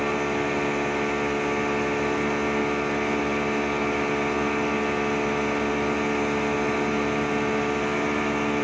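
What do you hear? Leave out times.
Yamaha 200 hp outboard motor running steadily at high speed while driving a speedboat, heard close up at the stern: a constant engine drone with a whine, unchanging in pitch throughout.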